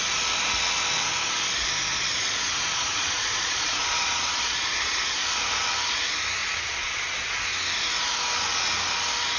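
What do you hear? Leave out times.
Corded electric drill running steadily, spinning a buffing brush over a waxed pine desktop to burnish the wax.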